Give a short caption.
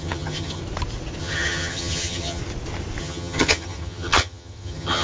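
CD jewel cases and a CD booklet being handled: a few scattered sharp plastic clicks and knocks over faint room noise.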